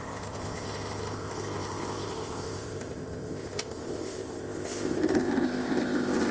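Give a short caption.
Small engine of a Tanos motorised backpack sprayer running steadily while spraying.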